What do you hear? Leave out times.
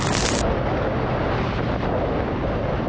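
Motorcycle engine running at a steady low speed under a constant rumble of wind on the microphone.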